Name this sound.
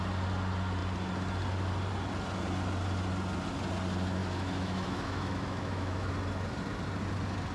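combine harvester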